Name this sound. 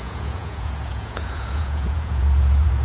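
insects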